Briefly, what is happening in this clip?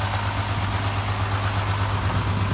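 Mitsubishi Aero Midi bus's 6D17 six-cylinder diesel engine idling steadily.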